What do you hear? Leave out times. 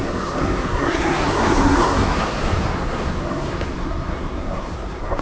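A car passing by on a city street.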